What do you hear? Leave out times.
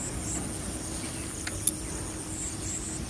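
Insects chirring steadily, a high pulsing buzz, over a faint steady low hum.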